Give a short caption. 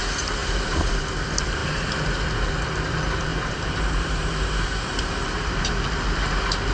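A fishing boat's engine and net-hauling machinery run steadily while the seine net is hauled aboard, with sea wash and wind buffeting the microphone.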